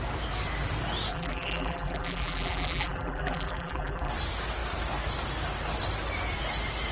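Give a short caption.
Birds calling over a rice paddy.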